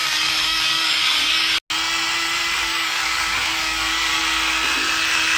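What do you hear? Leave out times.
Round-headed electric toothbrush running while brushing teeth in the mouth.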